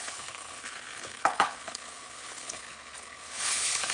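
Engine oil dribbling from behind the oil pump into a catch pan as the pump is pried off the block, a soft hiss that swells near the end. Two sharp clicks of a tool against metal about one and a half seconds in.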